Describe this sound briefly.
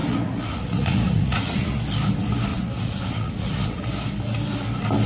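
Gloved hand rubbing and scraping a crumbly spice mix moistened with lime juice around a plate: a soft, steady scratching with a few light taps.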